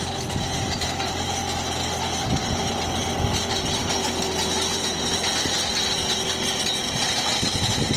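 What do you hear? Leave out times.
Reform Mounty 100 slope tractor's diesel engine running steadily under load while it drags a meadow harrow across grass, with a constant hiss and rattle over the engine note.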